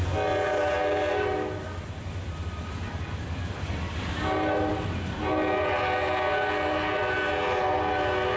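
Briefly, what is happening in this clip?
Multi-chime air horn of a freight train led by two GE Dash 9-40CW locomotives. It sounds one long blast.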